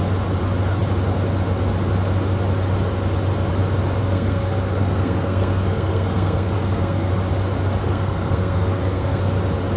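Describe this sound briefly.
Cockpit cabin noise of a Cessna Caravan in cruise flight: its single Pratt & Whitney PT6A turboprop engine and propeller running at a steady low drone, with a fainter steady higher tone over it.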